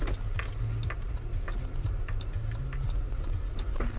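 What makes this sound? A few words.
car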